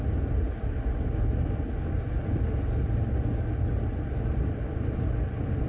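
Steady low rumble inside a parked car's cabin, with no clear rhythm or pitch.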